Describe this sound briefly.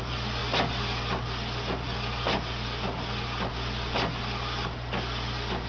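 Printer printing: a steady mechanical whir and hum.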